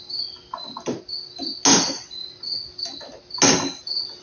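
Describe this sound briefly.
Small hand-tool clicks from needle-nose pliers and a screwdriver working the terminal screws of a wall switch.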